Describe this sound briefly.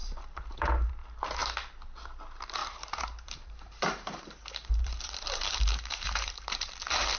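A foil trading-card pack wrapper being torn open and crinkled by hand.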